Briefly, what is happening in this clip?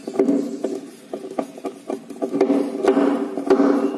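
Clicks, taps and rattles of a metal bi-fold lift-up cabinet mechanism being handled and fitted against the cabinet side.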